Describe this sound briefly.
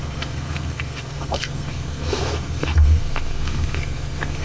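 A person eating close to the microphone: chewing.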